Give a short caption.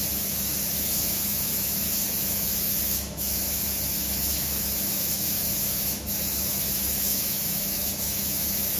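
Steady low hum of a spray booth's extraction blower.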